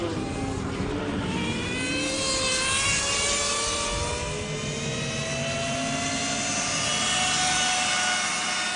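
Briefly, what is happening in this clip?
Electric minibikes' motors whining, several at once, the pitch gliding up and down as they accelerate and slow through the corners.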